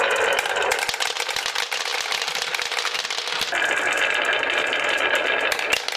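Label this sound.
marble run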